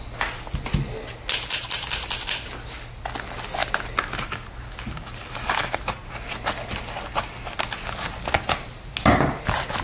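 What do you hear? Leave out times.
Plastic packaging crinkling and rustling in irregular bursts as a replacement rear wiper blade is unwrapped from bubble wrap and a clear plastic bag.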